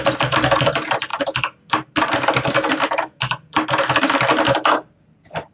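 Computer keyboard typing: three quick runs of keystrokes, each a second or more long with short gaps between, then a few separate keystrokes near the end.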